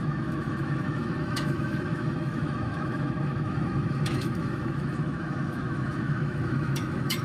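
Pit Boss 700FB wood pellet grill running, with a loud steady low hum from its fan. A few sharp metallic clicks come from tongs knocking the steel grates as the corn is lifted off.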